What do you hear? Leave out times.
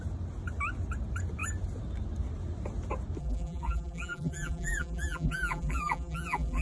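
Four-week-old Maltese puppies whimpering and yipping in short, high squeaks as they play-wrestle and mouth each other. The squeaks come in clusters.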